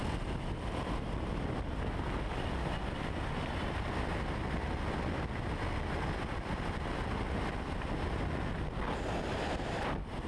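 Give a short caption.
Air rushing over a Bautek Skycruiser microlight trike as it glides with its engine shut off.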